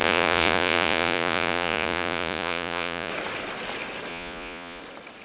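Concert hall audience applauding, fading out steadily over the whole stretch.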